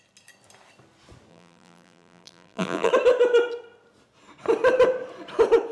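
A person laughing loudly in short, high-pitched bursts. It starts suddenly about two and a half seconds in after a quiet spell, pauses briefly, then comes again as a string of quick pulses.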